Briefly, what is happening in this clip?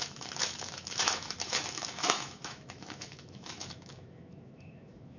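A 2021-22 Panini Prizm basketball card pack's wrapper crinkling as it is torn open by hand.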